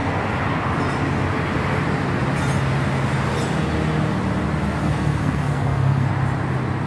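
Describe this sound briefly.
Steady road traffic noise.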